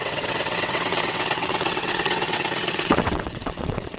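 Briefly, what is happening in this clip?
SEIDEL SE-170cc seven-cylinder spark-ignition model radial engine running steadily on a break-in test bench, swinging a large propeller.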